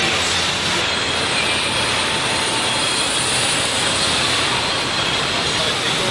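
Steady machinery din of a car assembly plant floor, with faint thin whines now and then.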